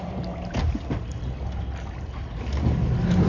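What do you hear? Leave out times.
Boat on the water: a few light knocks and splashes.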